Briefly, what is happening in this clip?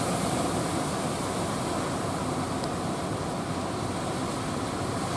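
Sea surf breaking and washing in steadily.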